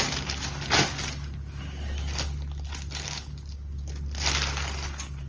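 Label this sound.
packaging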